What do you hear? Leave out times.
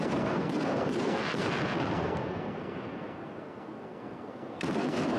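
Aerial fireworks display.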